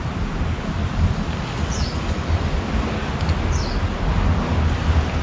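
Wind buffeting the microphone over a steady outdoor noise. A bird gives a short high chirp that falls in pitch, twice, about one and a half and three and a half seconds in.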